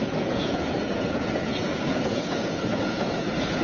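Subway train running through an underground station, its wheels rumbling steadily on the rails, with a faint steady high tone and a few faint clacks over the rumble.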